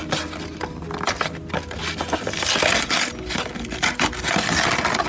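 Plastic blister packaging crinkling and its cardboard backing tearing as it is pulled open by hand, with sharp crackles and the loudest rip about two and a half seconds in.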